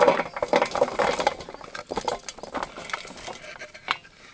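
Sliced green bell pepper strips dropping into a large metal pan of cut peppers: a burst of soft pattering taps that thins out over a second or two into scattered taps, with one sharper tap near the end.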